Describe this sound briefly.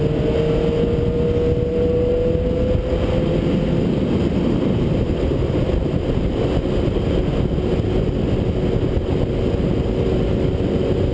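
Suzuki GSX-R600's inline-four engine running at steady road speed under heavy wind rush.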